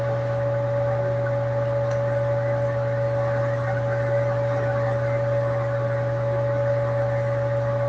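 A steady low electrical hum with a thin, unchanging higher tone above it, holding at an even level with no other events.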